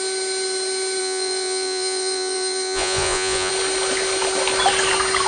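Small DC motor of a homemade mini water pump running with a steady whine. About three seconds in, water starts pouring from the pump's spout and splashing into the channel below.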